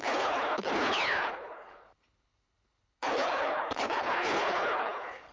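Pistol shots fired in two pairs, each shot ringing out in a long echoing decay. A falling whine follows the second shot, and there is a short silence between the pairs.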